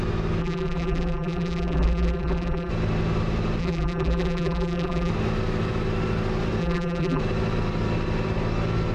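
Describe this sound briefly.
Heavy diesel road-construction machinery running steadily: a loud, constant engine drone that holds one speed with no revving or pauses.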